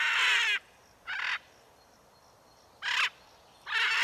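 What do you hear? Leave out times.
Blue-and-gold macaw squawking: about eight harsh calls at uneven intervals, some short and some longer.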